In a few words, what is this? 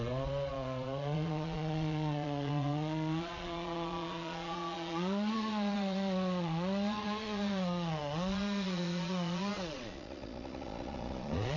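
chainsaw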